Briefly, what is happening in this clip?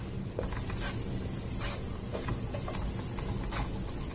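Onion-tomato masala with spice powders sizzling in a non-stick pot while a spatula stirs and scrapes it: irregular scrapes and taps over a steady sizzle. The masala is being sautéed until the raw smell of the powders is gone.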